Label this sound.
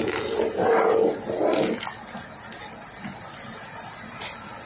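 stirring soup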